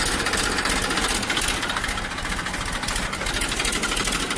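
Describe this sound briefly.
A small motor or engine running steadily with a fast, rattly pulse, its tone shifting a couple of times.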